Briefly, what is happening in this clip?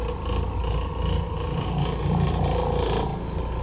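XL Pro floor machine running steadily as its pad scrubs the carpet, a low motor hum.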